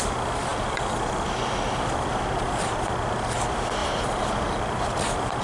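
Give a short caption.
Knife carving a wooden spoon blank: scattered small, sharp clicks and scrapes of the blade cutting into the wood, over a faint steady hiss.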